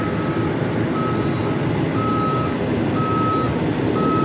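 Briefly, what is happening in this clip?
Diesel dump truck reversing.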